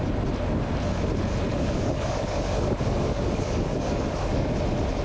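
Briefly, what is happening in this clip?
Motorcycle engine running at a steady cruise, with wind buffeting the microphone while riding.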